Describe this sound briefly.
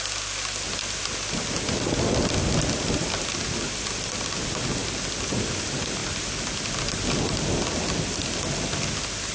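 Thunderstorm.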